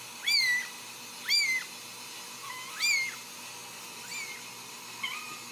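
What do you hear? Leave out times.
A newborn Ragdoll kitten mewing for its mother.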